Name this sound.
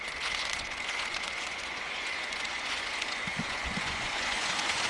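freight train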